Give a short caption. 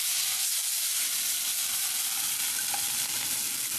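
Food sizzling hard in a frying pan, a dense steady hiss with a few light crackles.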